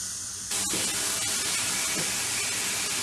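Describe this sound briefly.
Chicken breasts sizzling in a hot frying pan.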